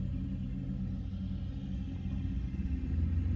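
Steady low motor hum, like a vehicle engine idling, swelling slightly near the end.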